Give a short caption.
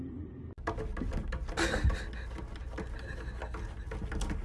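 Irregular clicking and tapping of a cat's paws against window glass, with a few louder short sounds standing out.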